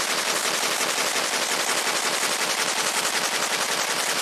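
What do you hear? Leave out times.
Fiber laser marking a steel sledgehammer head: a steady, dense, very rapid crackle as the pulsed beam ablates the metal, keeping an even level throughout.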